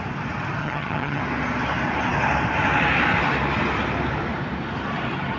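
Road traffic going by. A passing vehicle grows louder to a peak about halfway through, then fades.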